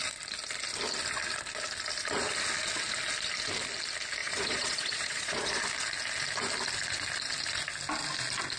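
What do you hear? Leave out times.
Stuffed pointed gourds (parwal) sizzling as they shallow-fry in a little oil in a pressure cooker, with scattered knocks as they are set in by hand and turned with a metal spoon.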